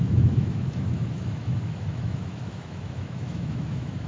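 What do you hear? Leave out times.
Steady rain hissing on wet ground.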